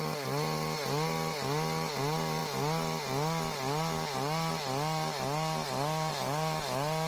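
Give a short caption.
Stihl MS 382 two-stroke chainsaw ripping lengthwise through a log into boards.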